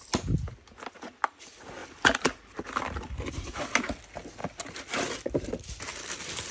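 Cardboard packaging being opened and handled: box flaps pulled open and the carton slid out, with a low thump about half a second in, then sharp clicks and the crinkling of the lunch box's plastic wrapping.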